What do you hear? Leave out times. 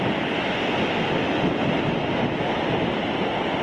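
Heavy North Sea surf breaking and rushing in a steady roar of white water.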